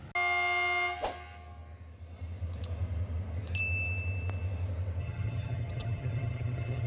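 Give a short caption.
Diesel locomotive at a railway station: a steady low rumble from the yard.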